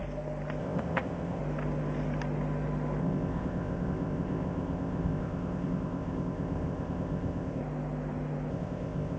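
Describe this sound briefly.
Steady low hum and hiss of the room and recording chain, with no speech.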